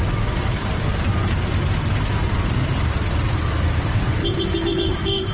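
Busy city street traffic: a steady mix of engine rumble and road noise. A few sharp clicks come about a second in, and a short steady tone like a horn sounds for about a second near the end.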